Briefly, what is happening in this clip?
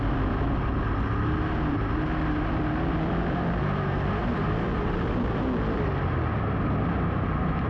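Dirt modified race car's V8 engine at racing speed, heard onboard.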